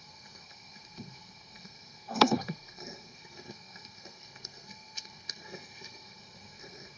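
Handwritten paper note cards handled and swapped close to a webcam microphone: a short burst of clicks about two seconds in, then softer scattered clicks, over a faint steady hum.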